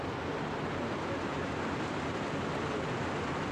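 Steady, loud rushing of water, an even hiss with no breaks.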